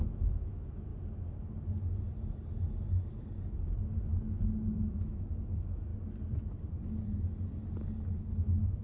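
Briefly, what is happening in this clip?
Low, steady road rumble of a moving car heard inside the cabin, from its tyres and engine at motorway speed.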